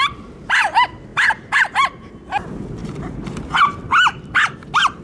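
Toy poodle giving about a dozen short, high-pitched yips in quick runs, each rising and falling in pitch: excited whining yelps.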